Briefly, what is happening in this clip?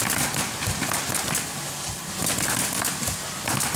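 Pneumatic coil roofing nailer driving nails into asphalt shingles. It fires in quick bursts of several sharp shots, with short pauses between bursts as each new shingle is set.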